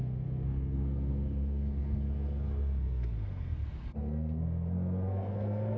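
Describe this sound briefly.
Mitsubishi Lancer Evolution X's turbocharged 2.0-litre four-cylinder engine pulling through the gears, heard from inside the cabin.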